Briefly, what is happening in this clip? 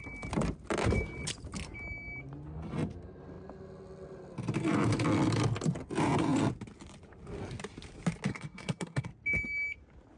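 Minivan power liftgate working.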